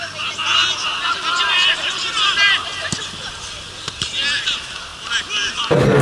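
Field-side sound at a football match: distant shouting voices from the pitch and stands, with two short thuds about two and a half and three and a half seconds in.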